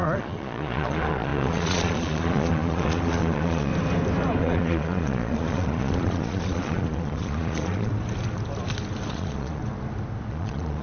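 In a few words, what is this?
engine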